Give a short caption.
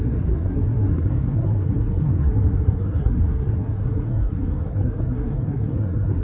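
Steady low rumble of road and engine noise inside a car's cabin, driving at highway speed.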